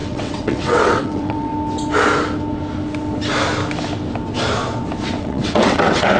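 A person breathing heavily, four loud breaths about a second and a quarter apart, then a quick run of knocks on a door near the end.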